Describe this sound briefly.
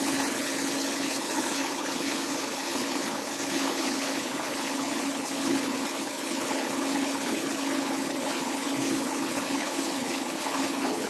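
Electric PET bottle grinder running steadily: a constant hum under a loud, even rush of noise from the rotor and cutting chamber.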